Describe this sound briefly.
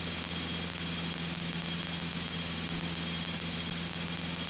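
Steady hiss of a cockpit headset/intercom audio feed in flight, with the Mooney M20C's engine reduced to a faint, steady low drone underneath and scattered faint clicks of static.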